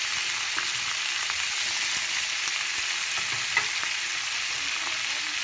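Sliced onions sizzling in hot oil in a wok: a steady frying hiss with a few small pops, and one sharp click about three and a half seconds in.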